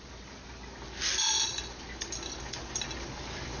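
Toor dal poured into a hot, dry non-stick pan of roasting spices, the lentils rattling onto the metal in one burst of about half a second about a second in. Scattered light clicks follow as the dal and seeds settle in the pan.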